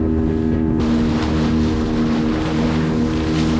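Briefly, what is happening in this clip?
Outboard motor of a small wooden boat running at a steady speed.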